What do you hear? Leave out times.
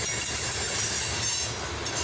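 Norfolk Southern freight train's tank cars rolling past, steel wheels rumbling and clicking over the rails.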